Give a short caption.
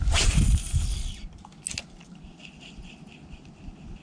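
Spinning reel in use.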